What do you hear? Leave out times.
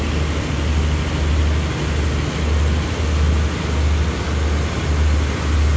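Diesel-hauled express passenger train moving slowly out of the station.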